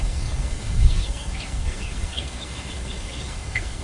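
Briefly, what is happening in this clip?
Wind rumbling on the microphone in uneven gusts.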